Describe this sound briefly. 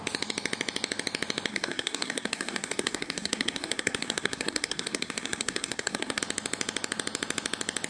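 400 W mold-repair laser welding machine firing a rapid, even train of laser pulses, each a sharp snap as it strikes the metal.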